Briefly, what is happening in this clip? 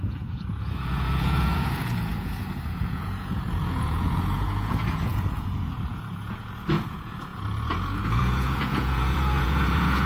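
Kubota M6040SU tractor's four-cylinder diesel engine running under load while pushing soil with its front blade.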